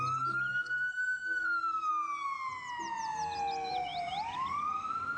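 Ambulance siren in a slow wail: it rises for about a second and a half, falls slowly for nearly three seconds, then starts rising again near the end.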